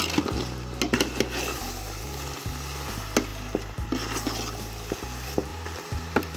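A metal ladle stirring chunks of beef liver in a thick sauce in a pot, knocking and scraping against the pot in a dozen or so sharp clicks, over the sizzle of the sauce cooking.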